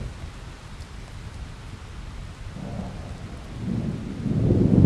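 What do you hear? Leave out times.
Distant thunder over a steady hiss of rain.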